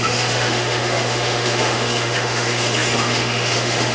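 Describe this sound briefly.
Reef aquarium's water circulation running: a steady trickling and dripping of water, over a steady low hum.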